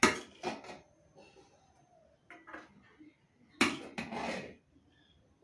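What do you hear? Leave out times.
Metal serving spoon scraping and clinking against the inside of an aluminium pot as cooked rice is dished out onto steel plates: a few sharp clinks.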